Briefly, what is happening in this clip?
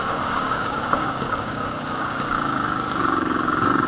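Jawa 250/353's single-cylinder two-stroke engine running under way, heard from a helmet-mounted camera.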